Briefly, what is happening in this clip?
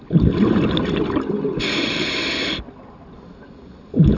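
A scuba diver breathing through an open-circuit regulator underwater.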